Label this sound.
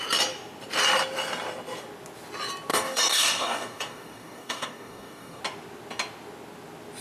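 welding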